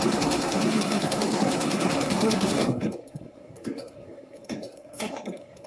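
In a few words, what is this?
embroidery machine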